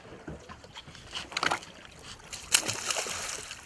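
Sea water sloshing and splashing against the side of a small boat, with a few short knocks and two louder splashes, the second and loudest about three seconds in.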